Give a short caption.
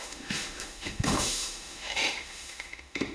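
Handling noise from working a light-switch insert in a flush-mounted wall box.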